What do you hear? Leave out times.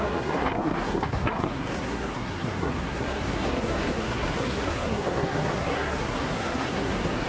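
Steady rushing wind noise on the microphone of a camera riding along on a moving bicycle, mixed with the general rumble of traffic.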